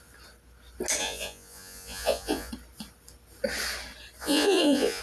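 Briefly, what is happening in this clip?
Soft, breathy laughter and short vocal sounds in a few brief bursts.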